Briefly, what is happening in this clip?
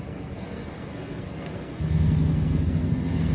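A motor vehicle engine running.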